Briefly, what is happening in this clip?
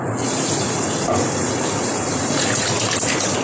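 A spoon stirring and scraping in a cooking pan, with a few sharp knocks of the utensil against the pan.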